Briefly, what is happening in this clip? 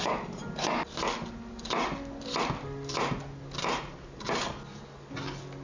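Chef's knife chopping a red bell pepper on a wooden cutting board.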